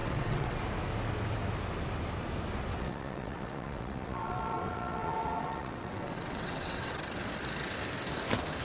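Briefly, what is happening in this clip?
Car engine and road noise from an SUV driving slowly beside a bicycle, steady and slowly fading.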